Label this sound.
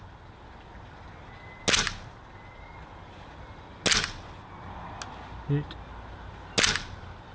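airsoft pistol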